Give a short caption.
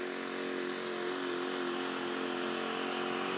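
Pro mod diesel pickup's engine at full throttle under heavy load, pulling a weight-transfer sled.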